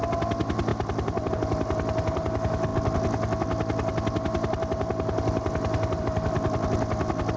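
Camera helicopter's rotor chopping in a fast, even beat, with a steady engine whine over it.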